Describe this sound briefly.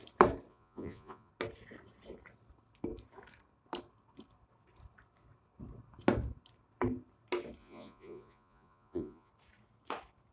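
Wet splashes and plops in a wok of simmering curry sauce as potato chunks go in and the pot is stirred, with scattered clinks and scrapes of the utensil against the wok.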